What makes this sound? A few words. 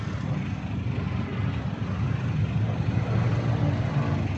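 vehicle engine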